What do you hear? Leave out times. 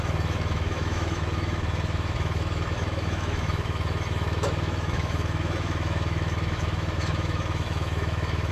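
Small gasoline engine of a Norwood Frontier OS23 portable bandsaw mill running steadily, with an occasional light click.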